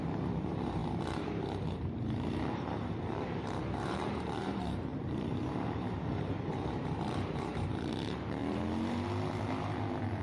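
A big bagger-style cruiser motorcycle's engine revving up and down continuously as the bike is ridden in tight turns, with several rising and falling revs near the end.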